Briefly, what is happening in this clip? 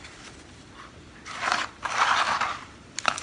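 Potting mix being pressed and pushed into a small plastic plant pot by hand: faint scratching and ticking.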